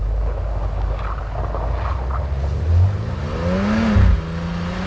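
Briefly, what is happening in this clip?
Jeep Grand Cherokee's engine working hard as it tries to climb a snowy slope, over a heavy low rumble.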